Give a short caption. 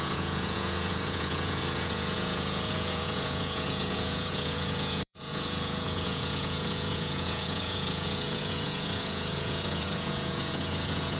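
Outrigger boat's engine running steadily while under way.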